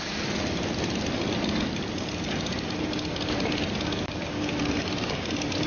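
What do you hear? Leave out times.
Steady rushing of a fast, swollen river, with the hum of an excavator's engine running underneath.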